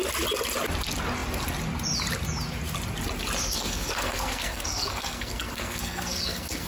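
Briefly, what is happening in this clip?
A golden retriever and a brown-and-white puppy playing on grass, with dog sounds over the steady trickle of water from a garden pond.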